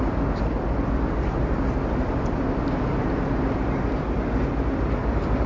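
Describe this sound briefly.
Steady drone of a ferry under way: a constant low engine hum under an even rushing noise.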